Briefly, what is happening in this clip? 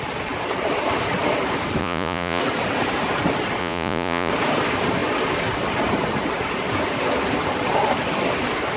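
Wind and the sea rushing past a sailing yacht under way at about 8 knots, with wind buffeting the microphone.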